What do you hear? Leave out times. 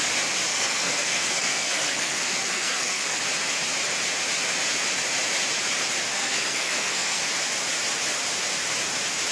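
Heavy hailstorm: hail and rain pouring down in a dense, steady rush of noise.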